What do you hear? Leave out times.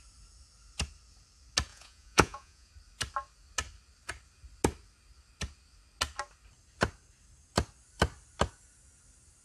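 Machete chopping wooden poles.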